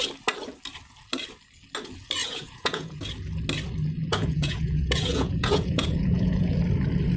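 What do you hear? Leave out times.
Metal spatula stirring and scraping through a wet stir-fry of stink beans, salted fish and tempe in an aluminium wok, with frequent irregular clicks of the spatula on the pan over a steady sizzle.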